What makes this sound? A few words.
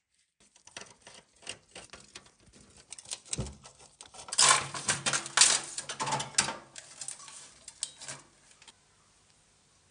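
computer parts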